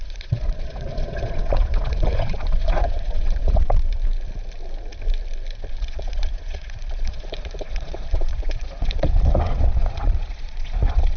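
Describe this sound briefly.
Water noise recorded underwater while a diver swims: a steady low muffled rumble.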